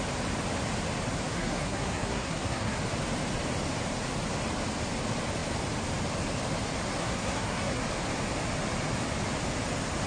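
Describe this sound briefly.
Falls of Clyde waterfall on the River Clyde in spate after heavy rain: a steady, loud rush of white water.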